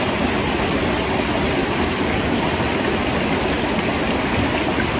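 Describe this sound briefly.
A river's water flowing in a steady, unbroken rush.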